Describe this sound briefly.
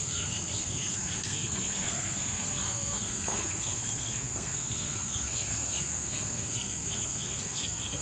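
Insects buzzing in a steady high-pitched drone, with faster rhythmic chirping over it and a low rumble beneath. A few sharp clicks break in.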